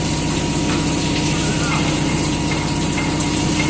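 ALLES CNC ALCX52Y turning-and-milling machine running a cut: a steady hum from the spindle and drives under the hiss and splash of the coolant jet pouring over the spinning workpiece.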